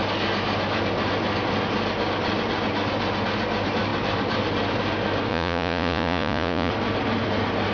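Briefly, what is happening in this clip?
Rotary brush glass bottle washing machine running: brushes spin inside green glass bottles as the carousel turns, giving a steady whir over a constant low motor hum.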